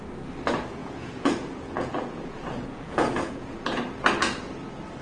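Metal pan supports of a gas stove clattering as they are fitted onto the burners: a run of sharp knocks and clinks, some in quick pairs, the loudest about four seconds in.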